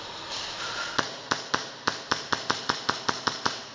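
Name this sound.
airsoft gun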